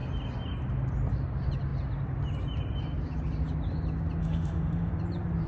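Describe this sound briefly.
Wild songbirds.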